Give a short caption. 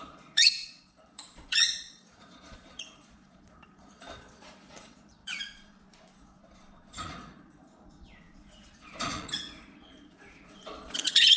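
Lovebirds calling.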